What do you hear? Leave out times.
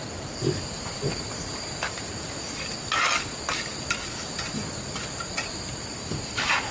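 Insects chirring in several steady high tones, with scattered short scrapes and taps of a trowel and stones as a stone wall is laid in cement mortar.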